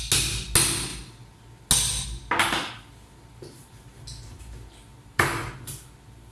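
Large kitchen knife chopping through talakitok (trevally) steaks and bone onto a plastic cutting board: seven hard chops in three groups, three, then two, then two.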